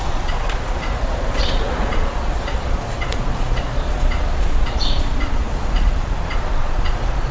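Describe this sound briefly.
A compression tester's hose and screw-in adapter being handled and threaded into an empty spark-plug hole: scattered light clicks and knocks of metal fittings.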